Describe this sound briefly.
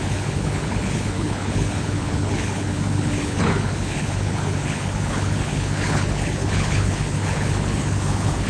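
High-pressure water jets of a tunnel car wash's spray arch and wheel blasters hitting a car, a dense steady hiss over a steady machinery hum.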